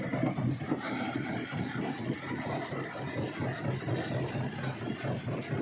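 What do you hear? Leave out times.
Rock crushing machinery running: a steady engine drone under a dense, irregular clatter of rock.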